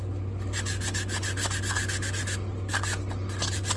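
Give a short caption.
A small wooden axe handle being hand-sanded with sandpaper, a steady run of quick back-and-forth rubbing strokes over a steady low hum.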